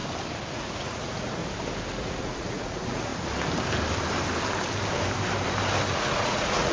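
Mitsubishi Fuso dump truck's diesel engine running as it drives slowly past close by, its tyres hissing and splashing through standing water on the broken road surface. The water noise grows louder in the second half.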